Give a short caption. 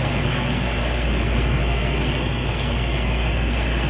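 Steady low hum of a shop's background noise.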